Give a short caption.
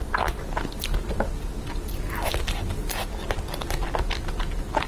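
Close-miked chewing and mouth sounds of someone eating a soft, fruit-filled pastry, with irregular small clicks and smacks, picked up by a clip-on lapel microphone.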